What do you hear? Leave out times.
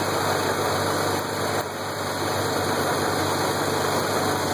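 Kubota BX24 tractor's three-cylinder diesel engine running under load, driving a BX2750D front-mounted snow thrower that churns and throws snow.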